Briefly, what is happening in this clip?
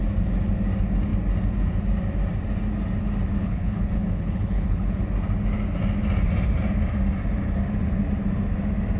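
Twin ALCO WDM-3A diesel locomotives, each with an ALCO 251 V16 engine, chugging loudly as they pull away and gather speed close by, with a steady heavy low throb.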